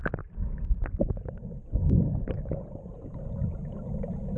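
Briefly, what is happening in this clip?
Water noise picked up by a camera moving with a snorkeler.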